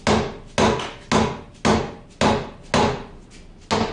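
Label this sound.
mallet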